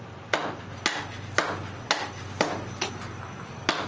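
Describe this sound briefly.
Hand hammer and sledgehammer striking a red-hot steel axe head on a post anvil.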